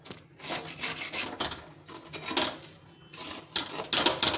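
A spatula scraping and stirring thick coconut laddoo mixture around a steel kadhai: a series of rasping strokes, about one a second.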